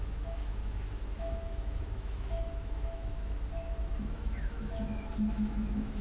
…we are at Tusimpe Cathalic Mission in Binga… sounds from a herd of cows wandering through the dry bush… occasional singing and drumming from the church…
Binga, Zimbabwe, 7 November 2012, ~17:00